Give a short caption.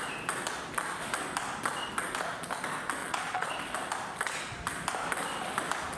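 Table tennis balls struck by rubber rackets and bouncing on the table in a fast, steady run of sharp clicks: a multi-ball drill in which the player hits the fed balls back with plain forehand and backhand meet strokes.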